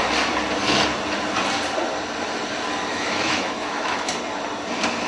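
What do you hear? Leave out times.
Several industrial sewing machines running at once, a steady mechanical hum with scattered clicks and short stitching runs.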